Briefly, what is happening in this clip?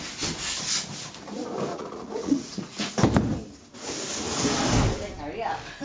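A large cardboard TV carton being lifted off its polystyrene foam packing: cardboard and foam rubbing and scraping.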